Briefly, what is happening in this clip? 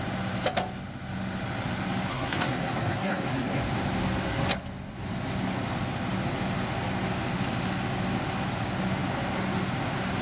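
Kubota four-cylinder turbo diesel engine of a Bobcat 435ZHS mini excavator running at a steady speed, with a few brief abrupt breaks.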